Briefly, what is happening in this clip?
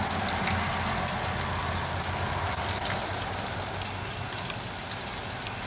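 Outdoor ambience.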